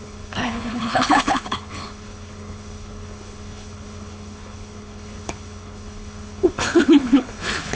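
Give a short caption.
Steady low electrical hum.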